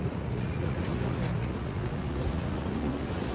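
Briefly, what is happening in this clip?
Steady road-traffic noise.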